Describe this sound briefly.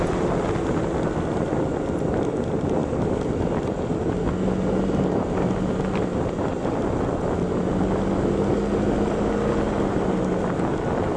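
Vehicle engine running steadily while driving, its note drifting a little up and down, under heavy wind noise on the microphone.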